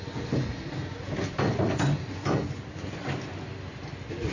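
A quick cluster of sharp metal clanks and knocks, about four in a second around the middle, from tools and parts being handled against an engine block.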